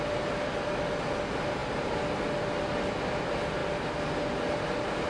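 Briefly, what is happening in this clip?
Gas-fired crucible furnace running: a loud, steady rushing noise from the burner and blower, with one constant humming tone over it.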